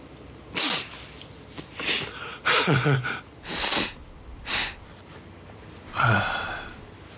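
A man weeping: about seven sharp sniffs and choked, gasping breaths in irregular bursts, several with a short voiced sob that falls in pitch.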